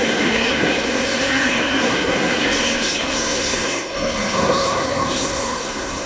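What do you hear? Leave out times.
ICE high-speed train passing on curved track.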